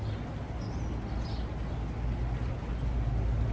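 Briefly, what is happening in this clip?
Outdoor backyard ambience: faint, scattered bird chirps over a steady low background rumble.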